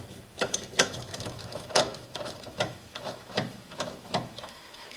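Hand tools working on metal fittings under a car: a run of irregular light clicks and clinks, about two a second, thinning out near the end.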